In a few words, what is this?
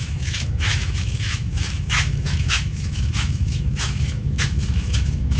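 footsteps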